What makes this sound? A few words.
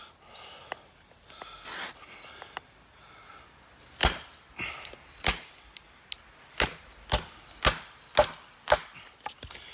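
knife batoning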